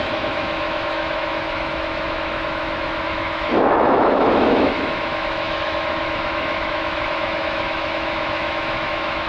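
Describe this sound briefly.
Aquila light aircraft's Rotax 912 four-cylinder engine and propeller droning steadily in cruise flight, heard through the cockpit intercom.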